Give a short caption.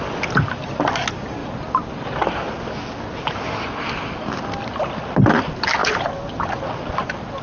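Small lake waves lapping and splashing on a pebble shoreline in irregular splashes.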